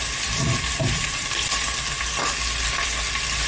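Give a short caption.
Carrots and green beans sizzling as they sauté in a granite-coated pot over a gas burner, a steady hiss with a few light knocks and ticks scattered through it.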